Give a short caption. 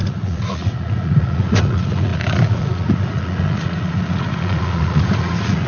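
Renault Scénic cabin noise while driving: a steady low engine and tyre rumble.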